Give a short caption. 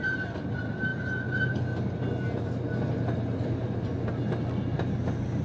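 Miniature park train running along its track, heard from an open passenger car.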